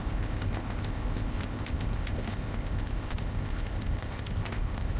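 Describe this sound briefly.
Steady ambient hiss with many scattered sharp crackles, a rain-like or fire-like background sound bed.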